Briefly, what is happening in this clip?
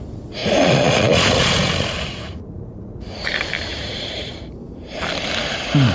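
A man's voice-acted snoring: slow, breathy sleeping breaths, four in all.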